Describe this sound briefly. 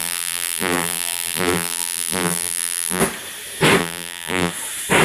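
Steam locomotive pulling away.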